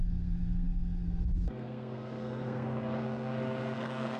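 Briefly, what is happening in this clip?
Ultralight trike engines and propellers running.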